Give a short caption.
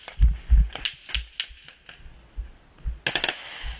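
Irregular small-arms fire in a trench fight: single shots and quick strings of two or three rounds, some cracks sharp and close.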